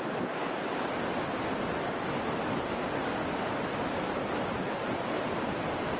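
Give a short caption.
Waterfalls and whitewater rushing as one steady, even noise.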